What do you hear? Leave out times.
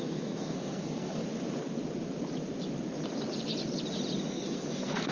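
Steady outdoor background by still water.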